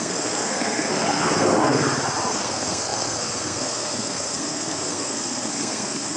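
Steady, high-pitched insect drone, with a brief broad swell of noise about one and a half seconds in that rises and fades.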